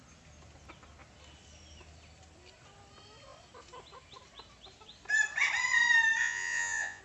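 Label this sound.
rooster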